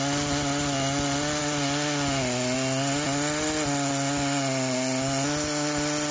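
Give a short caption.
Large two-stroke chainsaw cutting through a thick slash pine trunk, its engine pitch wavering under load.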